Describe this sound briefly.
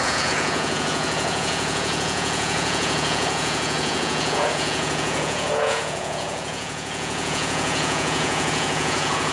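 Metal-spinning lathes shaping aluminium sheet into buckets.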